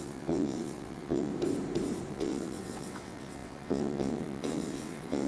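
Handwriting strokes on a writing surface: a run of short scratching strokes, each starting abruptly, about one a second.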